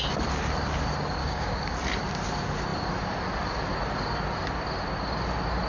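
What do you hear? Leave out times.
Outdoor ambience: a steady, high, thin insect-like buzz over a low rumble.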